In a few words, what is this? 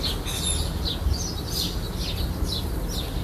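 bird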